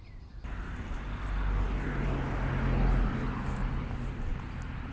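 A car passing on the street, its engine and tyre noise swelling to a peak about three seconds in and then fading.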